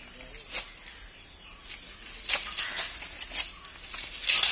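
Dry leaf litter and undergrowth rustling as a stick is pushed through it, with a few sharp clicks; the rustling grows louder near the end.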